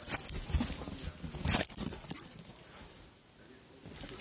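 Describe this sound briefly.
A dog romping in crusted snow: irregular crunching and scuffing as its paws and snout push through the snow. There are three spells of this.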